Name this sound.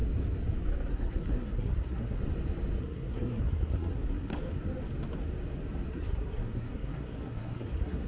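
airplane cabin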